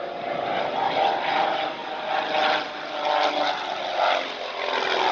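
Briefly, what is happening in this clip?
Propeller aircraft engine running, a steady drone with a slightly shifting pitch.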